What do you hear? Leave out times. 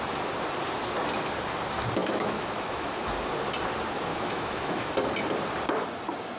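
Water boiling in a stainless steel dumpling cooker, a steady rushing hiss, with clinks and knocks of a wire mesh strainer and ceramic plates being handled.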